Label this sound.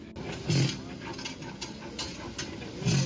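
cooking pot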